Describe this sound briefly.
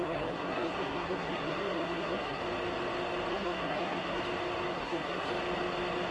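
Metal lathe starting up: a clunk.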